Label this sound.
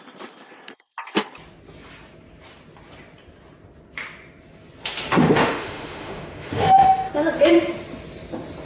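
voices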